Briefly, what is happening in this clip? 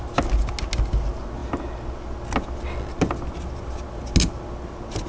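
Scattered light clicks and taps, about a dozen at irregular intervals, from a hot glue gun and wooden popsicle sticks being handled and set down on a tabletop while sticks are glued in place.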